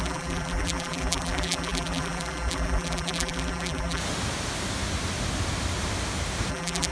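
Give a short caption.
Steady rush of a tall waterfall: an even, unbroken noise of falling water.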